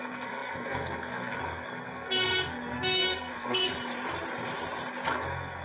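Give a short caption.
JCB 3DX backhoe loader's diesel engine running and revving up and down under load as it works the earth.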